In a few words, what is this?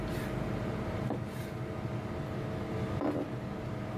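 kitchen knife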